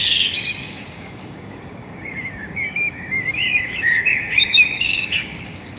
Pflügerstraße, Berlin, Deutschland - Birds at Dawn
If you can't sleep, you can still record - and even at a time when you would normally sleep...
And it's beautiful to do that.
From top floor window to backyard.
On a Sony PCM100 with mics in pan mode
8 June 2020, ~04:00